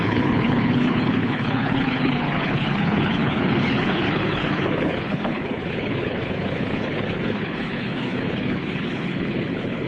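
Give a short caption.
Heavy engines running with a rough, steady noise, their pitch sliding up and down several times.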